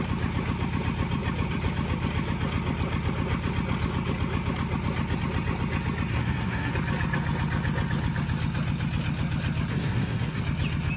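An engine running steadily at a constant speed, a low sound with a fast, even pulse.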